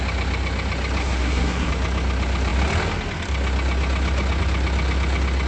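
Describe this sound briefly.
Belarus T-40A tractor's air-cooled diesel engine, just started, running steadily at idle with a deep, even note.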